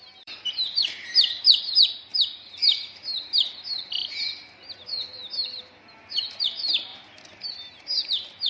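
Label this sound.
chick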